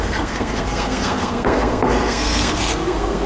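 Chalk writing on a chalkboard: faint scratching, with a few sharp taps of the chalk against the board.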